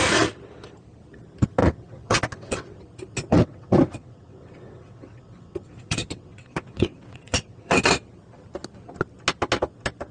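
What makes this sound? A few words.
electric screwdriver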